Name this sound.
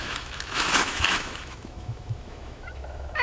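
wild turkey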